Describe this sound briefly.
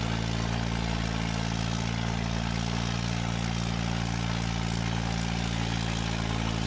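New Holland 3630 tractor's three-cylinder diesel engine running steadily under heavy load as it drags a chained disc harrow through the soil.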